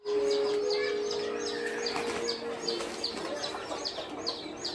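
A flock of chickens calling. A long, low, held note sounds through the first three seconds, over a quick steady run of short, high, falling chirps, about four or five a second.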